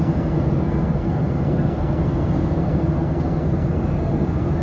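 Steady low rumble of a moving vehicle, even throughout.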